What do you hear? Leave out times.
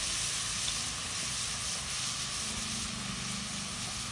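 Vegetables and aromatics frying in oil in a steel wok over an open fire: a steady sizzle.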